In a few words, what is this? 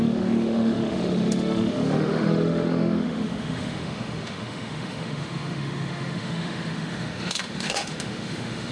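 vehicle engine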